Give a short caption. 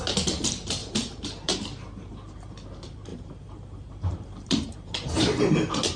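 Plastic cling wrap stretched across a doorway crinkling as huskies push against it, in two spells of crackling.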